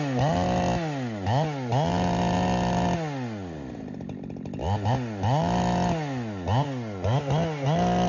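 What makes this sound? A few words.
chainsaw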